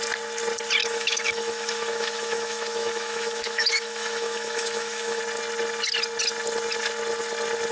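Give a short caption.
Scattered short clicks and knocks, some in quick clusters, from a wrench and the parts of a small benchtop drill press being handled on a wooden workbench as its feed handles are threaded in. A steady low hum runs underneath.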